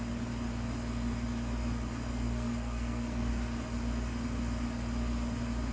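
A steady, unchanging low hum with a constant tone, like a running appliance or motor.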